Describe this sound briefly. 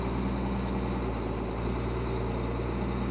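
Heavy machinery engines running steadily, broken by three brief dips where the sound changes from one machine to the next.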